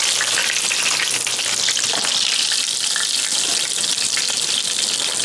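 Breaded chicken cutlet frying in hot olive oil in a high-sided stainless steel pan: a steady sizzling hiss with scattered small crackles.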